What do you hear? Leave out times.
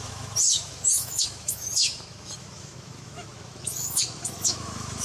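Newborn macaque infant squealing in short, very high-pitched cries that rise and fall sharply.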